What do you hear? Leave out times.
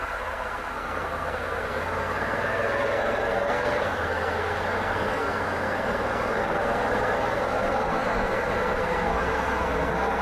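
Honda Africa Twin motorcycle engine running steadily while riding, under a continuous rush of wind and road noise.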